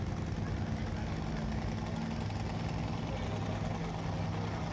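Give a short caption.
Modified pulling tractor's engine idling with a steady low drone.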